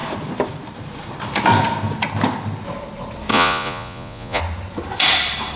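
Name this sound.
plastic waste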